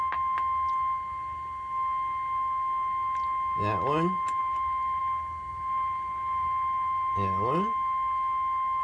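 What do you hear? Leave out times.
Steady test tone from the Zenith 7S529 radio's speaker, with a low hum under it: the modulated 455 kc signal-generator signal used for IF alignment, here being peaked stage by stage.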